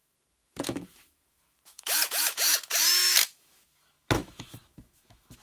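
Milwaukee cordless drill triggered in three quick blips and then run for about half a second, the motor whine rising and falling with each pull of the trigger. A thump about half a second in and a loud knock near the end as the drill is set down on the bench.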